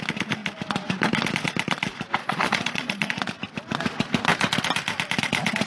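Rapid, irregular blank gunfire: many sharp cracks a second, overlapping.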